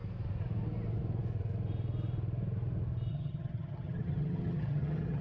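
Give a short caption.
Motorcycle engine and road rumble running steadily.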